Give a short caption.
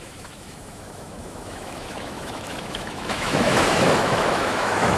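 Ocean surf.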